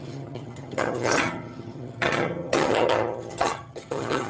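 Sheet-steel side panel of an IKEA Kolbjörn cabinet being flipped over on a wooden floor: a series of metallic clanks and rattles, each ringing briefly, the longest just over two seconds in.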